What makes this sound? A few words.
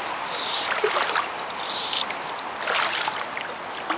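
fish splash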